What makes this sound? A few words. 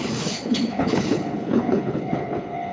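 level crossing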